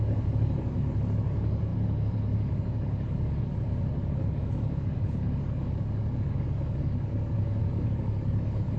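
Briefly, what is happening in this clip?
Caterpillar C13 ACERT diesel engine of a NABI 40-SFW transit bus running at a steady, even pitch, heard from inside the bus.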